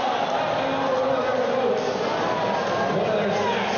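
Steady, loud din of a large crowd in an indoor arena, many voices talking and shouting at once, with a few faint sharp knocks.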